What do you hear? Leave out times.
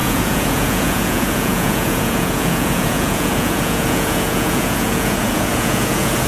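Mercedes-Benz Arocs 1833 street sweeper working: engine, suction system and rotating brushes running, water spraying from its nozzles. A loud, steady rushing noise with a constant hum beneath it.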